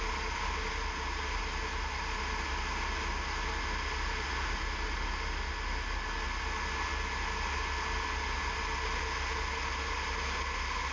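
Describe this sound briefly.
Eurocopter AS350 B3e helicopter in flight, its rotor and turbine giving a steady, loud drone.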